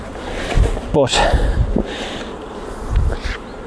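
Honeybees of a queenless colony buzzing from the hive's open top, just uncovered.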